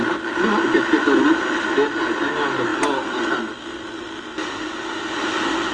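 Shortwave receiver audio through a small speaker: a faint, static-laden voice from a distant station under steady hiss while the dial is turned. There is a sharp click about two and a half seconds in, and the voice fades into noise and steadier tones shortly after.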